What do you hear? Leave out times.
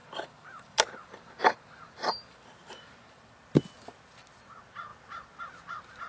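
Sharp knocks and cracks of split green maple blocks being worked and pulled apart by hand.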